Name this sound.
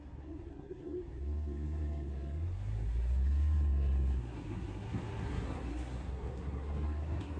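road traffic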